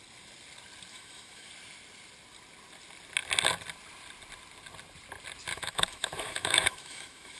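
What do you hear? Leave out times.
Sea water sloshing and splashing against rocks close to the microphone.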